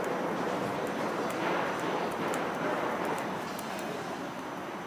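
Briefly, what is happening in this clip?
Small scissors snipping and rustling through short grass and leaf litter, irregular little clicks over a steady background hiss.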